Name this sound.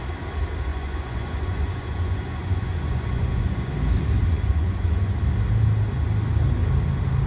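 train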